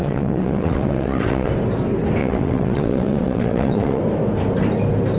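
Calico Mine ride's train running steadily through its tunnel, a loud, even rumble of wheels on the track, heard from aboard one of the cars.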